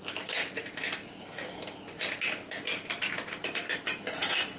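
Metal moka pot being unscrewed by hand after brewing: the threads between the top and the boiler grind and click in an irregular string of small ticks as the wet pot is twisted apart.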